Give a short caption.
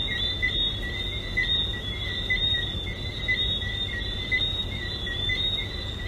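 Chorus of small Caribbean frogs: many high-pitched chirps overlapping without pause, in two pitch levels, over a low steady rumble.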